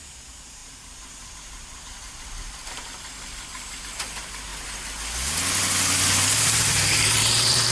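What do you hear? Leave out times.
1930 Ford street rod's small-block Chevy V8 driving past.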